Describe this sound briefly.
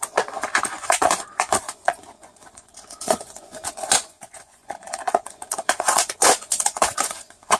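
A diecast toy car's plastic blister packaging being cracked and torn open by hand, in irregular spells of crinkling, crackling plastic and sharp clicks with short pauses between.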